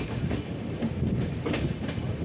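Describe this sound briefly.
Indian Railways passenger coaches heard from on board at speed: a steady rumble of wheels on rail with irregular clattering knocks as the bogies cross rail joints and points.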